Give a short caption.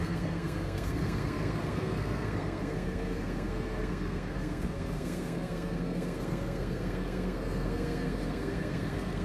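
Scania K230UB bus's diesel engine and ZF automatic gearbox heard from inside the passenger cabin while the bus is under way. The engine note drifts up and down with speed.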